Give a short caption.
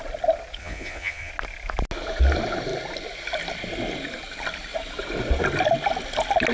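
Muffled water sound heard from a camera held underwater: swirling and bubbling with scattered clicks and a few low knocks.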